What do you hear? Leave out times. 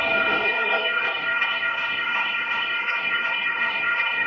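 A grade-crossing bell rings steadily while an approaching MBTA commuter train sounds its horn: one long blast, a short one.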